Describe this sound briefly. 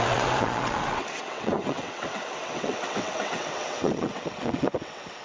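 Wind buffeting the microphone as a JR Central 313 series electric train approaches.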